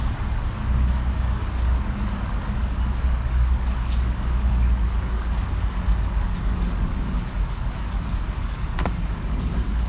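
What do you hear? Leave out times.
Steady low outdoor rumble of distant road traffic.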